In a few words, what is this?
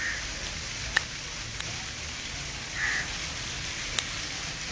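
ambient noise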